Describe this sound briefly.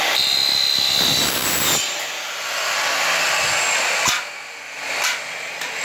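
Electric chop saw with a toothed blade cutting a gold-coloured aluminium window profile: a loud, high-pitched whine as the blade bites the metal. The sound falls and rises again a few times as the cuts go on.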